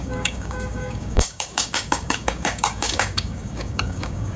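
Metal spoon clinking against a small glass bowl while stirring the spicy dipping sauce: about a dozen sharp, quick clinks, starting about a second in and stopping about two seconds later.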